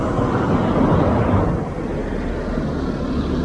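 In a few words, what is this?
vehicle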